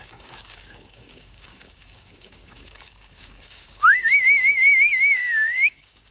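A person whistling to call a dog back: one note sweeps up, then warbles quickly up and down for about two seconds before cutting off suddenly.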